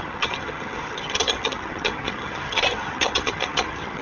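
Sharp metallic clicks in short irregular runs: a socket tool being worked on the nut that holds the battery cover panel, loosening it.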